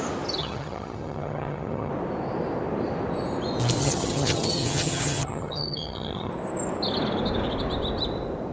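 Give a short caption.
Birds chirping over a steady outdoor background noise.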